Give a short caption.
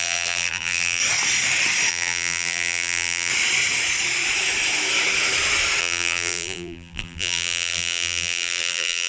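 The electric drive motor and gears of a 6x6 RC rock crawler whine as it climbs rocks and drives across grass. The pitch wavers with the load, and the sound stops for a moment several times.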